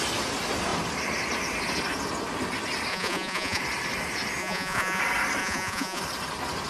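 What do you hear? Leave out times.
Narrow-gauge steam locomotive Welsh Pony running slowly along the line, heard from its tender: a steady rumble of engine and wheels on the rails.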